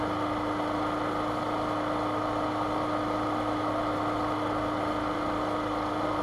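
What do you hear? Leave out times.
Steady mechanical hum like an idling engine, with one constant tone.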